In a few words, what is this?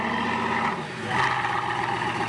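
car engine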